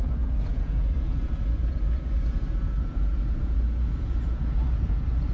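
Steady low rumble of a moving vehicle, road and engine noise at an even level, with a faint thin high tone for a couple of seconds in the middle.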